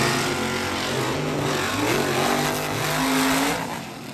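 Monster truck engine revving hard, its pitch climbing and dropping several times as the truck drives the dirt track, then falling away and fading near the end.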